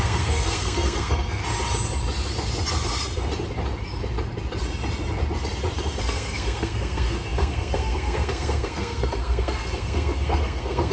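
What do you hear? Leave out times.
Freight train of open-top hopper cars rolling steadily across a steel deck girder bridge on timber bents: a continuous heavy low rumble of wheels on rail and bridge deck, with no break in the sound.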